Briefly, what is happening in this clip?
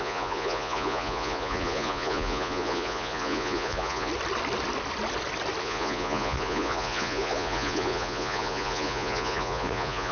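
Small river flowing: a steady rush of running water.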